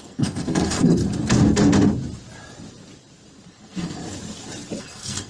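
Footsteps in rubber boots knocking on the floorboards of a small boat, a run of hollow thumps a second or two in, then quieter bumps and rummaging as things are handled at the bow.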